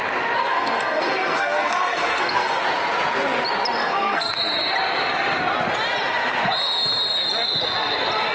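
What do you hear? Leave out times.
Indoor basketball game sound: a steady wash of crowd and players' voices, the ball bouncing on the hardwood, and sneakers squeaking. A referee's whistle sounds a few times.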